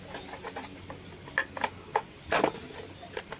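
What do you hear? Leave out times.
Plastic case of a Hioki 3030-10 analog multimeter being handled and closed up: scattered clicks and knocks of the back cover and housing.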